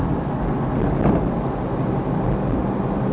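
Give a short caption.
Steady road noise heard from inside a moving car's cabin: the low rumble of engine and tyres at traffic speed.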